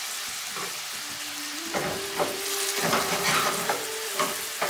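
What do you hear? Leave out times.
Finely chopped onions frying in oil in a stainless steel sauté pan on medium heat, sizzling steadily.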